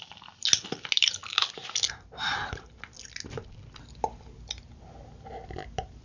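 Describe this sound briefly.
Close-up crunching and chewing of a cheese corn dog coated in crushed instant-ramen snack.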